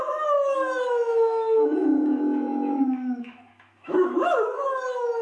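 Dog howling: two long howls, each swooping up quickly, then falling slowly in pitch, with a short break for breath about three and a half seconds in.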